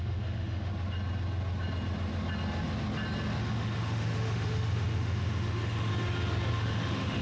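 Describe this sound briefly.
Rail King battery-powered toy train running along its plastic track toward the listener: a steady low drone that grows louder as it approaches.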